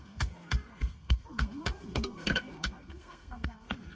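Small hand digging tool chopping repeatedly into soil, about three short sharp strikes a second.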